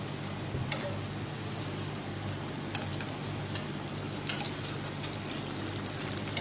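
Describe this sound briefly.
Breaded potato cheese sticks deep-frying in hot oil in a shallow pan: a steady sizzle, with a few light clicks as the sticks are turned.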